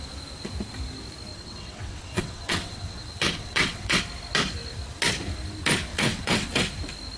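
Hammer driving a nail into a wooden frame post: about a dozen sharp strikes at an uneven pace, starting a couple of seconds in.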